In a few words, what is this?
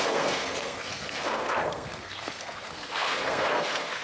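water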